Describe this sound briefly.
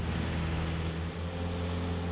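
Diesel engine of a Sperling large rail saw machine running steadily at a constant speed, powering its hydraulics.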